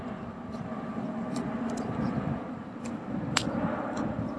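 Airplane flying overhead, a steady low drone, with one sharp click about three and a half seconds in.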